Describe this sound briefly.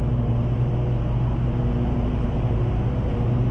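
John Deere QuikTrak stand-on mower's engine running steadily under mowing load.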